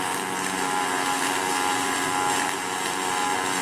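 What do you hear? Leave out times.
Pulsed MIG welding arc on aluminum, a push-pull gun feeding 4043 wire in straight argon: a loud, steady, pitched buzz from the pulsing arc.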